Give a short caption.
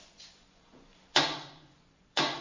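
A wrench clanking against the nut and stainless steel lid of an autoclave while the exhaust valve mounting nut is retightened: three sharp metallic knocks, each ringing briefly, with a few softer taps between.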